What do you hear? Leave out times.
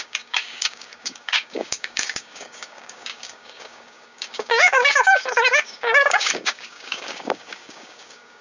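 Scattered small clicks, taps and rustling as hand tools are handled: a stud finder and strips of painter's tape.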